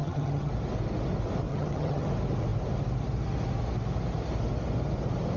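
Steady low engine drone on a car ferry's vehicle deck: an even rumble with a constant deep hum that holds level without rising or falling.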